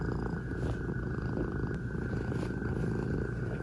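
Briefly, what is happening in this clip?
Orange tabby Scottish Straight cat purring close to the microphone, a steady low rumble, while he kneads and suckles on a blanket as he settles to sleep. A few soft clicks sound over the purr.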